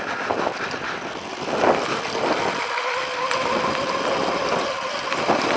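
Sur-Ron Light Bee electric dirt bike rolling slowly along a gravel track on a little throttle from a nearly flat battery: a steady motor whine comes in about a second in, over a rush of tyre and wind noise.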